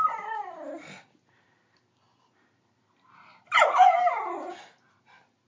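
Nine-month-old miniature schnauzer giving two drawn-out cries, half bark and half howl, each falling in pitch: one at the start and one about three and a half seconds in.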